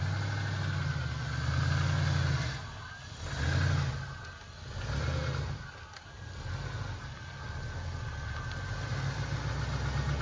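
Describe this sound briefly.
Holden LS1 5.7-litre V8 engine running.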